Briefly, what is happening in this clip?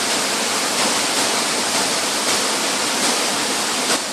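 Steady rush of the Pliva waterfall's falling water.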